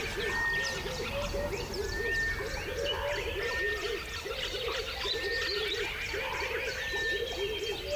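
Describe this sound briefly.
Birds chirping and calling.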